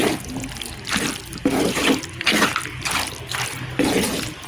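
A spatula stirring and scraping thick, wet duck curry in a pot: short squelching strokes about twice a second.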